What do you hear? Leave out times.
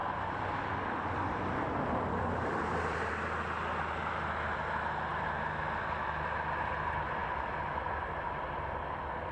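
Boeing 777's twin turbofan engines running at low taxi power as the airliner rolls towards the runway.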